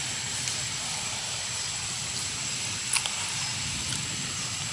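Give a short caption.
Forest ambience.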